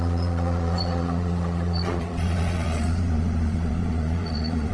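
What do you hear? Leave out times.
Komatsu D51PX crawler bulldozer's diesel engine working under load as it pushes soil, a steady drone whose pitch rises and sags slightly, with a few brief hisses.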